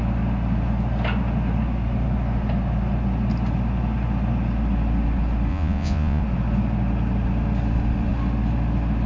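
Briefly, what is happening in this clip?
Mini excavator's diesel engine running steadily as the machine travels on its tracks, with a few sharp clicks and knocks along the way.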